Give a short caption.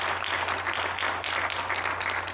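Audience applauding.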